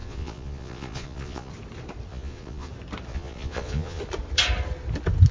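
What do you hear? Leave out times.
Footsteps of shoes walking on a concrete sidewalk, a steady run of low thuds with small clicks of handling.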